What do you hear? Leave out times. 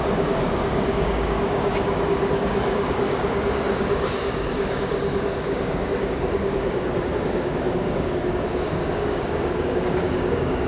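Indian Railways electric locomotive and passenger coaches rolling past close by: a steady loud rumble of wheels on rail with a droning tone and a few sharp clicks.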